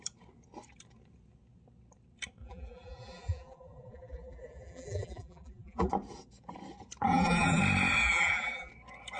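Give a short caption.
Mouth sounds of a man eating and drinking from a cup of instant ramen.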